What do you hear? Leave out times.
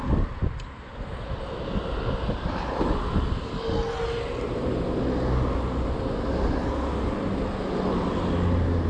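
Xiaomi Mi 1S electric scooter riding through city traffic: wind rumble on the microphone and tyre noise on asphalt, with car traffic around.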